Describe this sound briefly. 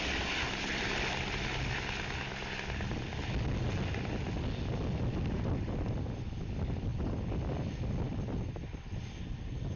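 Eurocopter Squirrel helicopter lifting off and departing: a loud turbine whine over the rotor beat.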